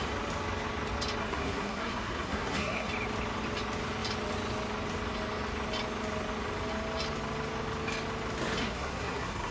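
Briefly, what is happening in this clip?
A vehicle engine running steadily at idle, its hum holding even with a slight drift in pitch, and a few faint clicks over it.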